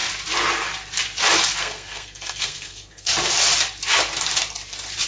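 Soft scraping and rustling from two cake lifters sliding under a sponge cake layer and lifting it, in a few short, faint strokes, the firmest a little past two and a half seconds in.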